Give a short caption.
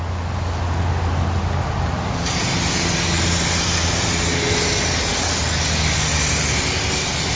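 Aerosol can of 2K clear coat spraying onto a headlight lens.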